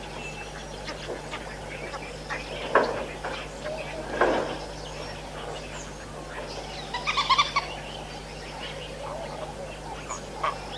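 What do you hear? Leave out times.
Scattered bird calls and chirps over a faint outdoor background.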